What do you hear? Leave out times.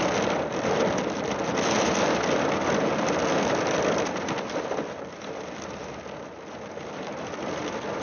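Rain on a car's roof and windscreen heard from inside the cabin, a dense steady noise that swells and eases.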